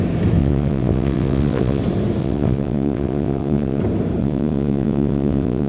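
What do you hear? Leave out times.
Automatic car wash machinery running around the car, heard from inside the cabin as a steady rushing noise.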